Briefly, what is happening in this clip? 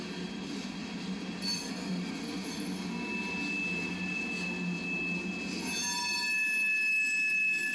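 CSX freight train's hopper cars rolling past, wheels running on the rails.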